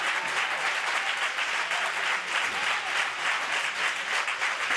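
Crowd of spectators clapping, a dense, steady applause.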